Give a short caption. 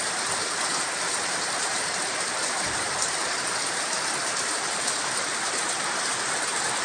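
Heavy rain falling steadily onto a tiled courtyard, roofs and broad leaves: an even, unbroken downpour.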